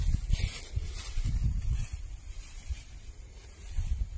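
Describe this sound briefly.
Nylon cast net being lifted from the water and handled on grass, its mesh rustling and crackling irregularly, with uneven low rumbles.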